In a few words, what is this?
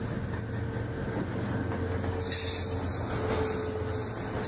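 passenger train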